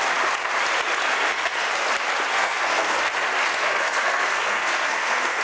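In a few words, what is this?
applause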